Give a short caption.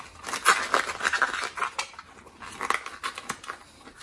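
A Pro-Line Hyrax 1.9-inch rubber RC crawler tire and its dual-stage foam insert being squeezed and worked together by hand: irregular rubbing and scraping of rubber and foam.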